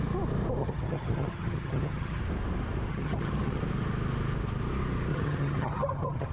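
Motorcycle engine running steadily while riding, with wind rushing over the helmet-mounted microphone.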